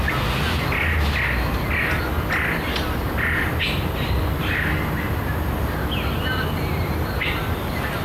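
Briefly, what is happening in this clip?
Forest birds calling.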